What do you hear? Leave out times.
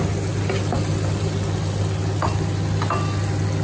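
Wooden spoon scraping and tapping against a nonstick pan as a thick chicken curry is spooned out into a serving bowl, in scattered clicks and scrapes.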